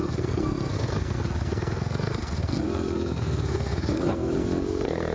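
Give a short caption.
2001 Honda XR100R's single-cylinder four-stroke engine revving hard while ridden in a wheelie, its pitch rising and falling repeatedly with the throttle.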